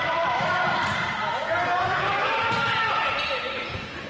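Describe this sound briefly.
Balls bouncing on a sports-hall floor amid many players shouting and calling out at once, all echoing in the large hall.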